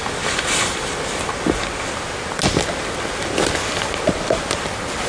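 A few scattered sharp snaps and cracks of dry twigs and forest litter, the loudest about two and a half seconds in, then a short run of smaller snaps.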